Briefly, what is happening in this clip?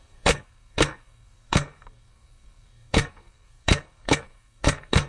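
Paintball marker firing about a dozen sharp single shots at an uneven pace, sometimes two in quick succession.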